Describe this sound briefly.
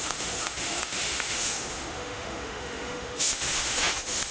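3000 W fiber laser cutting machine cutting thin steel sheet: a steady hiss of assist gas from the cutting head, broken by frequent sharp ticks as it cuts one short slot after another, over a steady hum.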